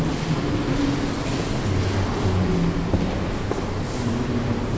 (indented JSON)
{
  "title": "Rijksmuseum De Weteringschans, Amsterdam, Nizozemsko - walking along the Masters",
  "date": "2015-02-28 13:20:00",
  "latitude": "52.36",
  "longitude": "4.89",
  "altitude": "12",
  "timezone": "Europe/Amsterdam"
}